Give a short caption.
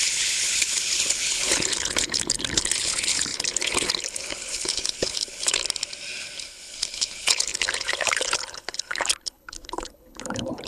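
White water pouring over a river weir, a steady loud rush and splashing heard right at the water surface.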